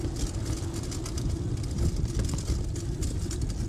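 Bicycle riding along a paving-slab pavement: continuous low rumble with a steady hum underneath, and frequent clicks and rattles as the bike jolts over the slabs.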